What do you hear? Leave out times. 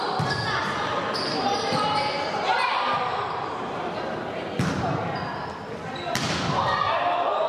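Indoor volleyball play in an echoing sports hall: players and spectators calling and chattering throughout, with sharp knocks of the ball being hit.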